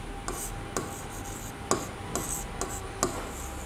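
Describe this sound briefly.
Pen writing on an interactive whiteboard's screen: light, irregular taps and scratches as letters are written stroke by stroke.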